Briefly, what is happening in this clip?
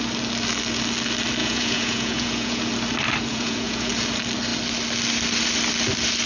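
Sliced zucchini and yellow squash sizzling in hot oil in a skillet, a steady frying hiss.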